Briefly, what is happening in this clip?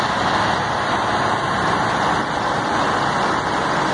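Several heavy diesel truck engines running hard under load as the trucks, coupled in line by cables, pull a heavy trailer; a steady, dense engine noise with no break.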